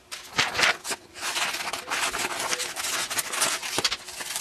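Sheets of paper rustling and crinkling as they are handled, with a few sharp clicks along the way.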